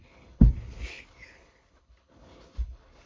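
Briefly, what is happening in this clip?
Soft low thumps and rustling from handling a plush toy puppet as it is moved about a clear plastic tub on carpet.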